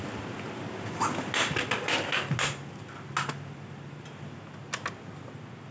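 A run of sharp clicks and taps, then two quick clicks near the end, from a hand working the front-panel buttons of a Samsung disc player to open its disc tray.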